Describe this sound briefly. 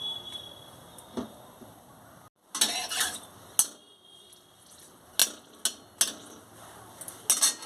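Metal spatula clinking and scraping against a metal kadai in irregular, sharp strokes as a dried red chilli is stirred in hot oil.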